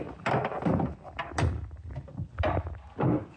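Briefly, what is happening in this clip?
A Bosch router on its metal mounting plate being lowered into a router table opening: a series of irregular knocks, clunks and scrapes as the plate is fitted and seated.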